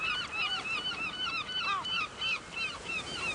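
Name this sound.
gull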